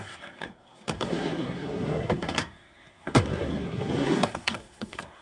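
Skateboard wheels rolling back and forth across a wooden miniramp, the rolling noise swelling and fading with each run across the ramp. It is broken by several sharp clacks of the board and trucks hitting the metal pipe coping, the loudest near the end.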